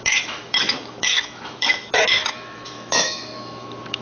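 A metal spoon clinking against a ceramic plate and a stainless steel mixing bowl while scallions are scraped off the plate: about six sharp clinks, the last two leaving the steel bowl ringing briefly.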